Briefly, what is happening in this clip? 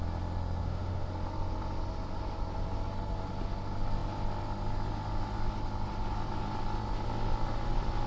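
Yamaha motorcycle engine running steadily as it is ridden along the road.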